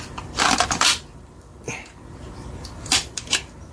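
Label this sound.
battery adapter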